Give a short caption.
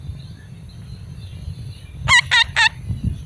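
Alexandrine parakeet giving loud calls in quick runs.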